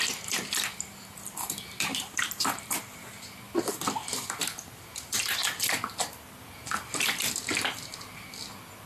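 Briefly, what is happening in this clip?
A ferret splashing in a shallow plastic tray of water, pawing and dunking its head, in irregular bouts of splashes and drips with short quiet gaps between.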